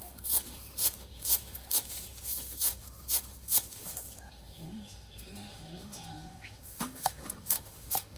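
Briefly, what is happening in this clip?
Large kitchen knife chopping herbs and chillies on a thick round wooden chopping board: a quick, uneven run of sharp knocks.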